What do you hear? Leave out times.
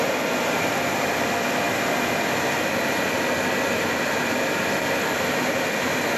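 Steady loud machine drone of a running plastic extrusion line, with a few faint steady whines over the noise.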